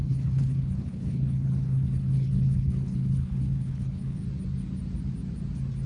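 A steady low hum with a faint background hiss, even throughout.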